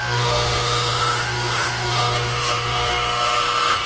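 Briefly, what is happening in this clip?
Wahl electric shaver buzzing steadily as it shaves a man's head down to the scalp. Its low hum drops out briefly a few times while the buzz carries on.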